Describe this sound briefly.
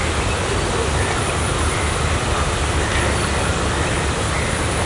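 Outdoor ambience: a steady low rumble with scattered faint bird calls.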